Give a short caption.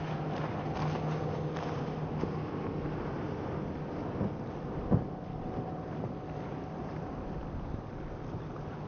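Motorboat engines running with a steady low drone, mixed with wind on the microphone and water noise.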